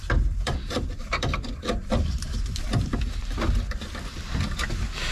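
Scattered small clicks, taps and scrapes of hand tools against the dashboard's metal and plastic as a small screw is worked out.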